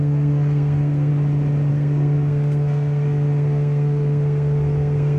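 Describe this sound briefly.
Veneer dryer machinery running with a loud, steady low hum and steady overtones.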